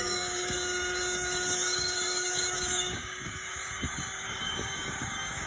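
CNC 6040 router's spindle running with a steady whine as its engraving bit cuts into a wooden cylinder turning on the rotary axis, with a rough cutting noise under the whine. A little past halfway the whine shifts and the sound gets slightly quieter.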